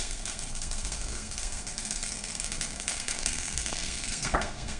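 Protective paper screen wrap being peeled off an iPhone 13 Pro Max: a steady, soft, crackly rustle of paper against glass.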